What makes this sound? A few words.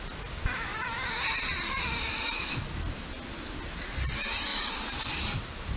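wild boar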